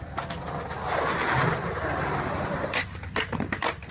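Skateboard wheels rolling on concrete, then several sharp clacks near the end as the board hits the pavement in a missed trick.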